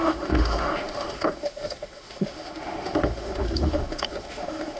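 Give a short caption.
Underwater sound picked up through a camera housing: a faint steady hiss with a thin high tone.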